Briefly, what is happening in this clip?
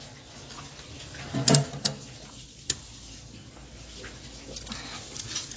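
Plastic clips of a Cherry Mobile Flare J3 smartphone's midframe clicking and snapping as a thin pry tool works around the edge to release it, with small handling knocks of the phone parts and tool. The sharp clicks come irregularly.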